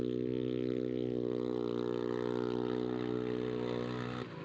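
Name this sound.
snowmobile engine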